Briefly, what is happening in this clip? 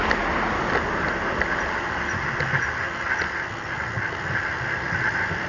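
Steady rolling road noise from a moving bicycle, with motor traffic passing alongside.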